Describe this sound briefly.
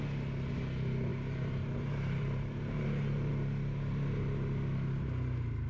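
ATV engine running steadily under way on a trail ride, its pitch dipping briefly a few times as the throttle varies.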